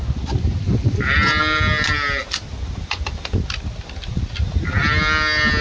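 A sheep bleating twice, two long wavering calls a few seconds apart. A few sharp clicks fall between the calls.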